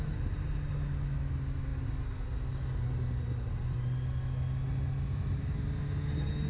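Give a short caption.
Motorcycle engine running at a steady cruise under a constant rush of wind on the microphone, its pitch sagging gently and rising again.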